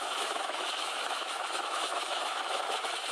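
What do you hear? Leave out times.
Search-and-rescue helicopter hovering close overhead, its rotor and turbine engines making a loud, steady noise.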